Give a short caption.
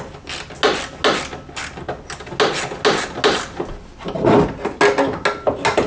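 Irregular clinks, knocks and scrapes of hand tools and the headlight's mounting screws and metal bracket being worked loose and handled.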